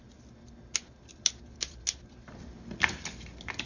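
Fresh asparagus spears snapped by hand, the tough woody bottoms popping off at their natural break point: a few separate sharp snaps, then a quicker cluster of small cracks about three seconds in.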